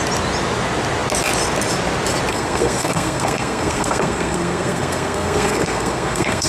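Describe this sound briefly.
Light, sharp plastic clicks and scrapes of a thin pick tool working in a plastic ECU connector to release a wire's terminal, scattered and irregular.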